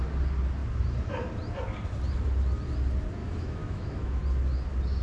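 Outdoor ambience: a steady low rumble, two short animal calls falling in pitch about one and a half seconds in, and small birds chirping throughout.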